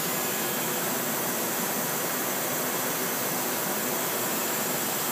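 Steady, even background hiss with no distinct machine sound or separate events.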